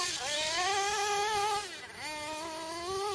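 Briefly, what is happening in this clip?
GS Racing Storm Evo nitro RC buggy's 3.5 cc (.21) two-stroke glow engine running at high revs. Its high-pitched whine wavers with the throttle, sagging and climbing back up several times.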